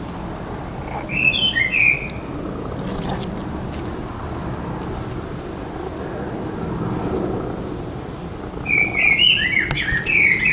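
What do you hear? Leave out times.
Small birds chirping in three short flurries.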